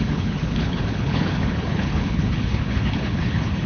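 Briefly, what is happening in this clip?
Freight cars of a Union Pacific mixed freight rolling past close by: a steady heavy rumble of steel wheels with clickety-clack over the rail joints.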